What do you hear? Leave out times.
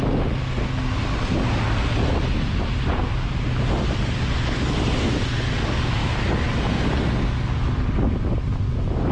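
Loud, steady wind rush on the microphone of a moving motorcycle, with a low engine drone underneath.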